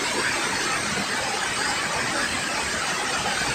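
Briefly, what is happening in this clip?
Water cascading down a sloping concrete spillway, a steady rushing hiss.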